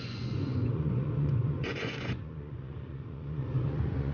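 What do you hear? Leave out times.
Angle grinder running with a steady whine against a broken aluminium fan hub, cleaning the surface before welding.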